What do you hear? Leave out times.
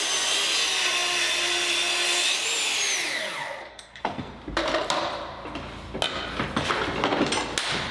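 Festool track saw spinning up and cutting through the bottom of a hanging door along its guide rail.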